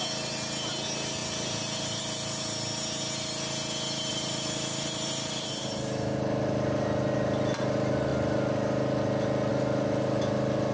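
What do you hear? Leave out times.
A power tool or workshop machine running steadily.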